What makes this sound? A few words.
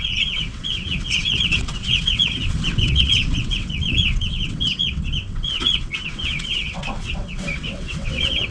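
chicks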